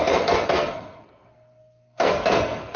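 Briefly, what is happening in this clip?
Semi-automatic pistol fired rapidly in an indoor range.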